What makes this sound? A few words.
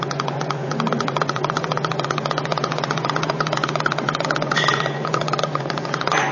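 polyurethane foam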